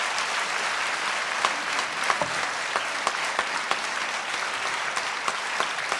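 Theatre audience applauding steadily, with single sharp claps standing out from the even clatter.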